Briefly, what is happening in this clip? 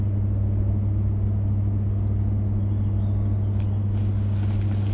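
A steady low hum that never changes in pitch or level.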